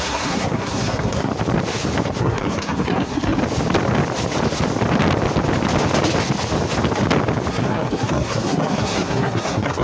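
Wind buffeting a microphone held out beside a fast-moving express train's coach, over the steady rush of the train running at speed with an irregular clatter of wheels on the track.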